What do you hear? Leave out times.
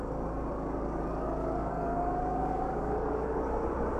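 Sodi two-seater rental go-kart's engine running at idle.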